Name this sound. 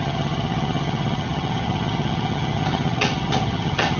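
hammer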